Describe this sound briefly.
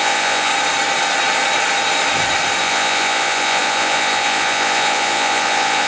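Schutte WU 400 grinding machine running with its grinding wheel spinning: a steady high whine over a hiss.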